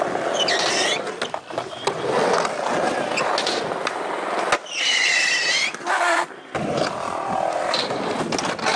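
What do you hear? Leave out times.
Skateboard wheels rolling on concrete, broken by repeated sharp clacks of board pops and landings.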